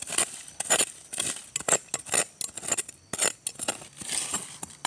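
Metal spoon scraping and clinking in gritty soil and against small stones while digging out young earthstar mushrooms: irregular sharp scrapes and clicks, several a second.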